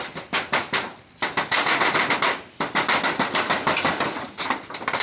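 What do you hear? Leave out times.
Dense, irregular crackling and clattering in several bursts with short breaks: food roasting and being stirred on a hot metal sheet over a smoking wood fire.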